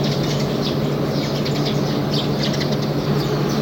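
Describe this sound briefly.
Many small birds chirping and twittering in short, scattered calls, over a steady low hum and a soft background hiss.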